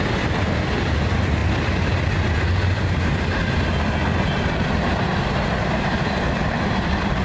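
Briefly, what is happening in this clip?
Freight cars of a long CSX manifest train (covered hoppers, boxcars, tank cars) rolling past at track speed: steady wheel-on-rail noise with clickety-clack from the trucks and a wavering high whine running through it.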